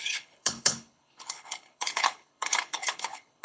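A spoon scraping and knocking against a mixer-grinder jar while ground masala paste is emptied out of it: a run of short scrapes and clinks, about two a second.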